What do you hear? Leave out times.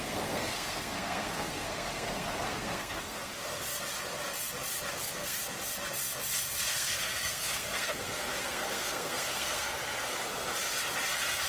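High-pressure washer lance spraying water onto a bus's wheel and underbody: a steady hiss of spray.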